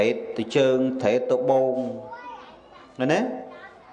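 Speech only: a man preaching in Khmer, his voice rising and falling expressively.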